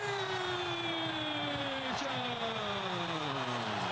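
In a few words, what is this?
commentator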